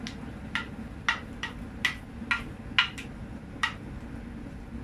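A utensil clicking against the edge of a glass Pyrex baking dish while mashed potato is spread over the filling: about nine light, uneven clicks in the first four seconds.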